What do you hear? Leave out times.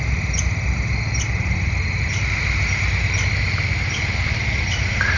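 Evening insect chorus: crickets chirping steadily in one high band, with a few sharp high ticks, over a steady low rumble.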